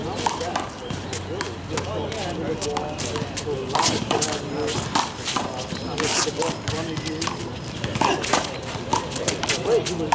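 One-wall handball rally: the small rubber ball smacking off the concrete wall and the players' hands in irregular sharp slaps, with sneakers scuffing on the court.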